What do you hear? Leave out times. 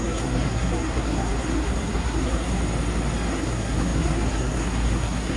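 Heavy-duty rotator tow truck's diesel engine running steadily while its boom lifts a load.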